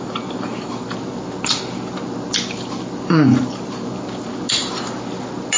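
A person chewing a mouthful of food close to the microphone: a few sharp wet mouth clicks and smacks. About three seconds in comes a short falling hum of the voice.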